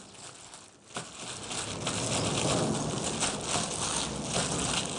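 Hands working red pepper seasoning into brined napa cabbage leaves: wet crunching and rustling of the leaves, faint at first and building up about a second in.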